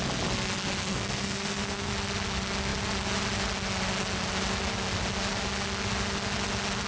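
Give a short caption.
Quadcopter's electric motors and propellers humming steadily, with wind buffeting the onboard camera's microphone.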